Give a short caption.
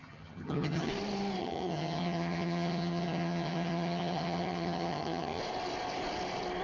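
Pro Boat Impulse 31 RC boat's brushless electric motor whining at speed, heard close from the deck, with water rushing and spraying off the hull.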